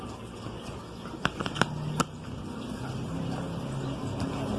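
Plastic back cover of a Rokit One feature phone being pressed on and snapping into place: a quick run of about five sharp clicks.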